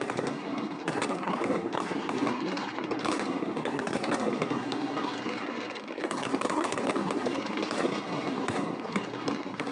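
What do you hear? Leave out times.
Aerial fireworks display over a harbour: shell bursts and pops in quick, dense succession.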